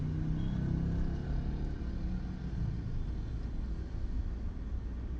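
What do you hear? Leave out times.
Steady low rumble of a car's engine and tyres heard from inside the cabin while it drives along a road.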